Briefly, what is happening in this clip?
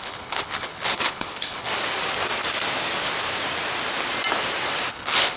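Scattered light clicks, taps and rustles of hands handling raw fish and green onion stalks on a plastic plate and wooden table.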